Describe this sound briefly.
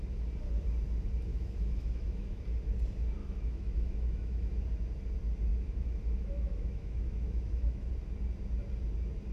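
Steady low rumble of background room noise in a large gymnasium.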